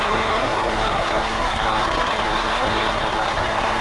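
Diesel railcars idling at a station platform: a steady engine noise with a faint high whine.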